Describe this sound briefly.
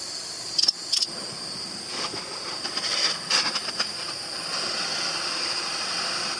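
Hand-held gas torch on a screw-on fuel cylinder burning steadily with a hissing flame, with irregular crackles and a few louder surges.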